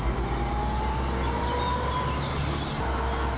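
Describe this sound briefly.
MAN TGS 35.510 truck's six-cylinder diesel engine running under load as the truck drives.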